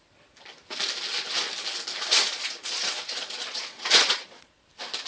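Rustling, scraping handling noise of a hand moving against the phone and the recording device close to the microphone, starting about a second in, with two louder scrapes.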